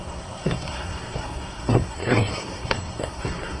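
Hands pressing and patting loose flake soil (fermented beech sawdust with rotten leaves) down into a plastic rearing box: a few short, scattered soft thuds and rustles.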